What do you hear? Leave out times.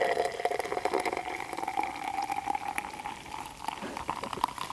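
Liquid poured from a metal flask into a small cup.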